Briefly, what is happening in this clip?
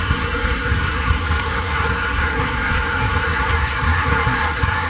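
Electric hair clippers running with a steady, even buzz as they trim the hair on the neck beneath a long beard.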